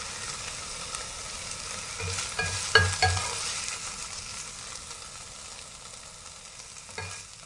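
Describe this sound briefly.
A spatula scrapes and clicks against a frying pan as a spinach-and-egg omelette is lifted out onto a plate, over a soft sizzle from the pan that dies away as it cools with the heat off.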